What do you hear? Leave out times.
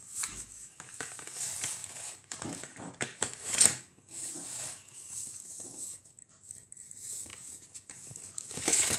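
Plastic rustling and clicking of felt-tip markers being handled in their plastic box.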